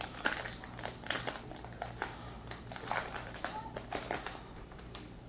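Crinkling of a trading card pack's crimped plastic wrapper as it is handled, a dense run of crackles that is loudest at first, thins out and stops about four and a half seconds in.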